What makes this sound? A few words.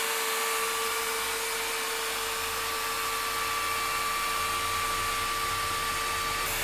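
chainsaw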